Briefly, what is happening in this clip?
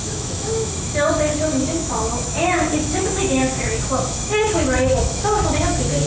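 A woman speaking.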